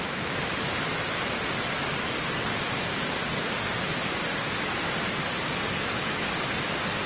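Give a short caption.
Water pouring over a low weir and rushing through rocky rapids: a steady, unbroken rush.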